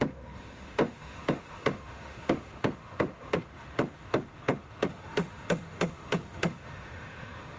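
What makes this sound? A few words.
knocking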